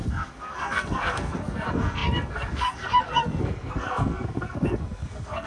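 Small dogs yapping repeatedly in short, sharp barks and yips, with two clear high yips a little after halfway.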